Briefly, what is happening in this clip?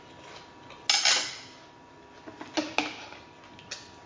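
Close-up eating sounds: chewing with a metal spoon and chopsticks clicking and scraping against stainless steel trays and bowls, in many short irregular clinks.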